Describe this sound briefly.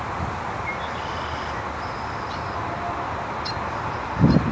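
Wind blowing through tall grass, a steady rustling hiss.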